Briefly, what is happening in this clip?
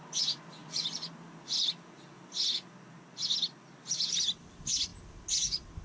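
House wrens chirping.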